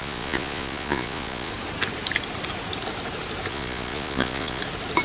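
A person chewing a soft, sweet hotteok pancake topped with ice cream, with small wet mouth clicks and smacks scattered irregularly over a steady background hiss.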